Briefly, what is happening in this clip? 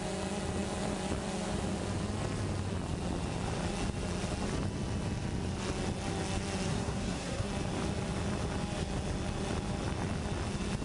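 Drone motors and propellers whining, picked up by the drone's own onboard camera.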